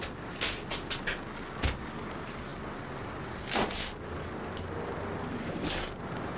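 Kitchen drawers and cupboard doors being opened and shut and things handled on the counter: a string of small clicks and knocks, with the loudest knock about three seconds in and another about five and a half seconds in.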